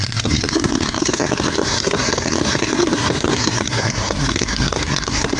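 Aerial fireworks crackling and popping in a rapid, dense, uneven run of sharp bangs.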